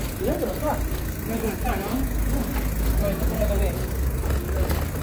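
City street ambience: a steady low traffic rumble with indistinct voices in the distance.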